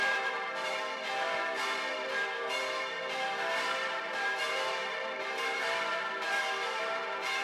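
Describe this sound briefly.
Full peal of four 1953 Rincker bronze church bells, tuned e', g', a', c'', swinging on straight yokes and heard close up in the belfry. Their strikes overlap in a dense, steady ringing.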